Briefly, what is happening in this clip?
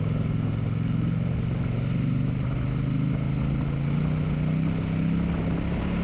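Motorcycle engine running steadily while riding a gravel road.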